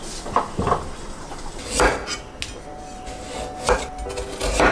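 A few separate knocks of kitchen prep work. Near the end a kitchen knife chops raw potato against a wooden cutting board.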